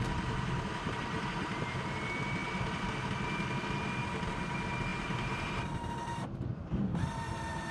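Turbodiesel pickup engine running at idle, with a steady high whine over a hiss from the turbo and exhaust. The whine rises a little about one and a half seconds in, and the high part briefly drops out near the end. The sound goes with the bad exhaust and turbo that a check-engine code reading pointed to.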